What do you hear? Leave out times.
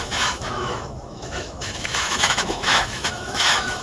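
Dry moulded sand-cement lumps crumbling and grating in bare hands, with loose sand rubbed and pressed between the fingers: a run of irregular gritty crunches and rustles.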